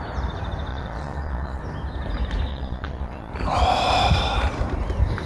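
Steady low rumble of road traffic from the flyover, with a brief breathy vocal sound, like a sigh, about four seconds in.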